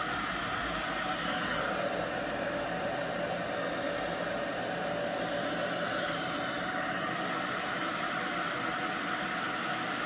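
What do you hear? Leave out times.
Handheld hair dryer running steadily, blowing through long hair.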